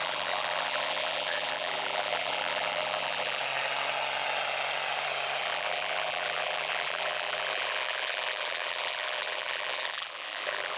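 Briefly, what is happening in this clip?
International Harvester farm stock tractor's engine running flat out under load while pulling a weight-transfer sled.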